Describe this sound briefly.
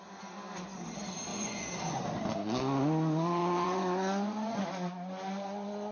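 Rally cars, among them a Ford Fiesta and a Škoda Fabia, accelerating hard out of a hairpin one after another: three loud passes, each with the engine revving up and down through gear changes before fading, with tyre squeal as the cars slide through the bend.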